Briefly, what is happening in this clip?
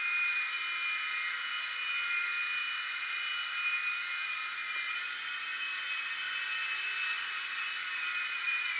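Blade mCX2 micro coaxial RC helicopter in flight: its small electric motors and counter-rotating rotors make a steady, high-pitched whine that wavers and dips in pitch briefly a couple of times.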